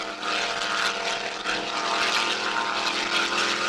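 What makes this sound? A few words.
motorboat engine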